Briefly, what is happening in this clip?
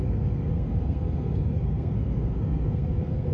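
Steady low noise inside a jet airliner's cabin during the climb after takeoff: the underwing turbofan engines and rushing airflow heard from a window seat over the wing, with a faint steady hum.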